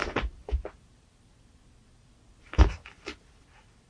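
Thumps and scuffles of a cat pouncing and batting at a toy on a carpeted floor: a burst of knocks right at the start and another just under three seconds in.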